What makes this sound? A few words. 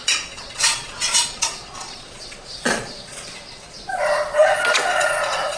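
rooster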